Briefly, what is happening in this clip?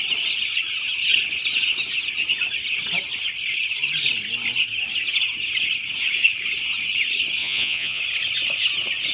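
A large flock of young broiler chicks peeping continuously, many high cheeps overlapping into one dense chorus.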